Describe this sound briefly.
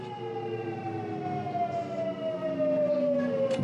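Kintetsu 1031 series train's Hitachi GTO-VVVF inverter and traction motors whining in a steadily falling pitch as the train brakes into a station, over wheel and rail noise.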